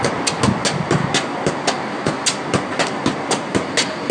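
A football being juggled on the feet in keepie-uppies: a quick, even run of light taps of foot on ball, about four a second.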